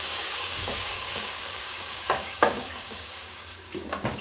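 Sliced onions sizzling in oil in an aluminium pot, stirred with a wooden spatula that knocks against the pot twice about halfway through. Near the end a glass lid is set on the pot with a few clinks, and the sizzle grows quieter.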